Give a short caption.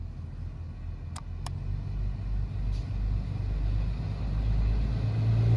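ALn 668 diesel railcar pulling away and passing close by, its diesel engine running and stepping up in pitch as it accelerates.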